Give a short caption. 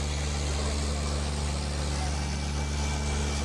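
Fiat 480 tractor's diesel engine running steadily under heavy load as it drags a disc harrow through the soil.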